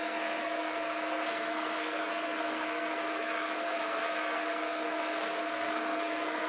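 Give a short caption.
Vegetable harvesting machine with a conveyor of steel bowls running steadily: a continuous machinery hum with several steady tones and a few faint clicks.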